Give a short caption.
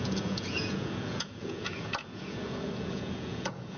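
A scored rubber EVAP hose being worked by hand and cracked off its plastic connector nipple.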